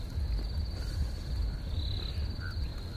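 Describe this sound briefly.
Crickets trilling steadily at a high pitch.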